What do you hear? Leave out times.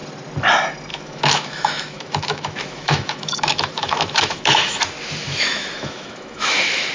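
Computer keyboard keys tapping in scattered runs.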